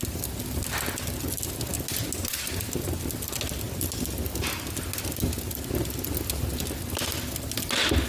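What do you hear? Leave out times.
Wood fire burning in a glass-fronted fireplace insert, crackling with irregular sharp pops and snaps over a low steady rush of flame.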